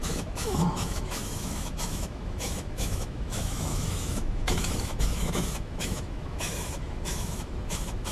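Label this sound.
spray paint can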